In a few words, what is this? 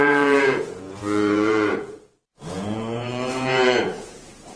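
cow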